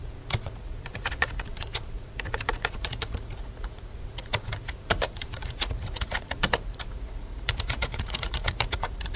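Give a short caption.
Typing on a computer keyboard: short runs of key clicks with brief pauses between them, over a steady low hum.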